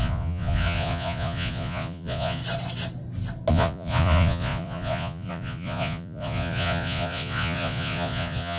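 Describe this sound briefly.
Wooden spoon stirring and scraping thick, simmering red chili sauce around a nonstick frying pan, a continuous scratchy rubbing with many small strokes, over a faint low steady hum.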